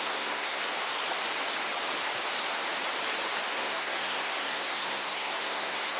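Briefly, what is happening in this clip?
Steady rain falling: an even, unbroken hiss with no thunder or single drops standing out.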